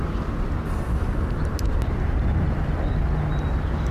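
Wind rumbling on the microphone, with a couple of light clicks about two seconds in.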